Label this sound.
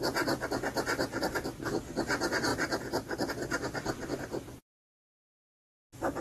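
scratch card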